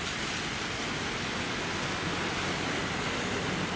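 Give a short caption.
Steady road traffic noise: cars, taxis and motorbikes passing on a busy street, a continuous hiss of engines and tyres.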